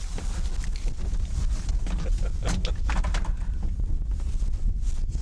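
Wind buffeting the microphone: a loud, low rumble.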